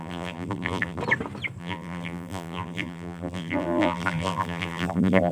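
Young Aseel Parrot chickens about two months old giving many short, high peeping calls and clucks, with a lower cluck about three and a half seconds in.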